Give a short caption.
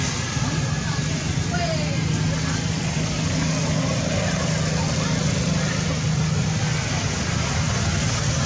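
A steady, low outdoor rumble with a faint hiss above it.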